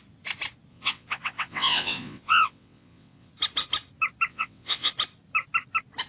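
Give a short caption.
Common moorhen calling: short, sharp notes repeated in quick runs of several at a time, over and over, with a few longer calls in between.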